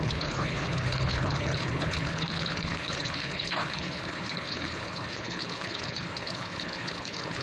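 Eggplant omelette topped with tuna and egg sizzling as it shallow-fries in oil in a wok: a steady frying hiss with many small pops. A low hum sits underneath and fades about halfway through.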